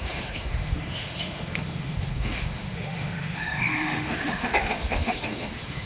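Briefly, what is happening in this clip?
Birds chirping.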